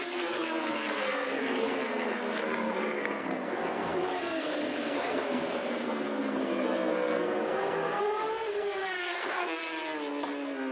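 Several 1000cc four-stroke superbikes racing past one after another, their engine notes overlapping and sliding down in pitch as they brake and shift down for a corner, then rising again as they accelerate away.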